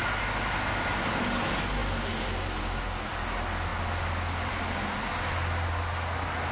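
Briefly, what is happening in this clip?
Baltimore Metro Subway car running, heard from inside.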